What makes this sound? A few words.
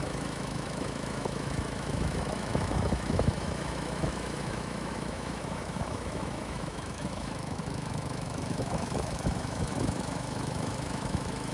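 engine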